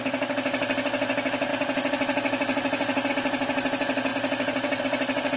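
Small piston air compressor running steadily with a rapid, even pulse, supplying air to a paint spray gun; a high hiss sits over it.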